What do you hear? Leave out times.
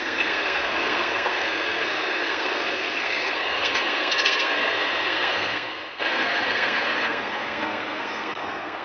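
Metal lathe running while a cutting tool turns down a rusty steel bar held between chuck and tailstock centre, a steady machining noise with thin high ringing tones from the cut coming and going.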